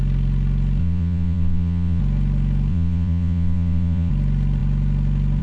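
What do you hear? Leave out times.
Cold start of a 1990 Mazda Miata's 1.6L four-cylinder through a Car Make Corns V-III dual-tip exhaust.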